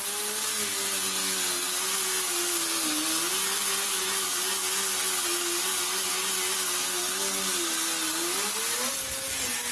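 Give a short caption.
A few knocks.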